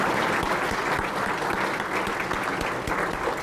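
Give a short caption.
Audience applauding.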